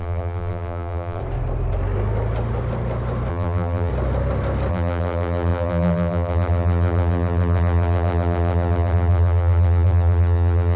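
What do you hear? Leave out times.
Tractor engine running steadily, driving a New Holland 853 round baler through the PTO with its apron chain turning.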